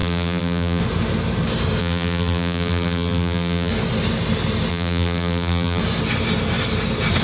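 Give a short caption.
Gravity-feed airbrush spraying clear coat onto small plastic model-car parts: a continuous hiss of air and paint over a steady low hum.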